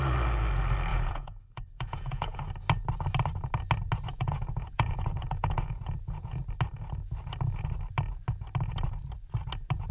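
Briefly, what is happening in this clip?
Two-stroke chainsaw engine revving down.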